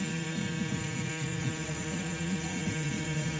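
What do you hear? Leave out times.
Xion Pen rotary tattoo machine running with a steady electric hum while its needle lines a tattoo into skin.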